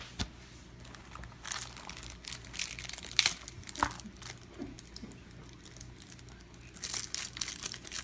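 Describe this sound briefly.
Yu-Gi-Oh! booster pack's foil wrapper being crinkled and torn open, in two spells of crackling.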